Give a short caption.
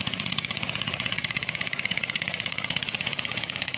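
Fishing boat engine running steadily with an even, rapid pulsing beat.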